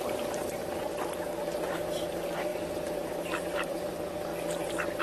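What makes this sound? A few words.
duck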